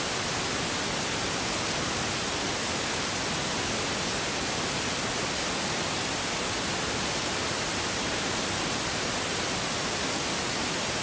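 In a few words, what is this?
static hiss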